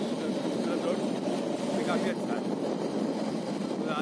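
Steady noise of riding a motorbike on a road: the bike's engine and wind over the microphone, with a few spoken words about two seconds in.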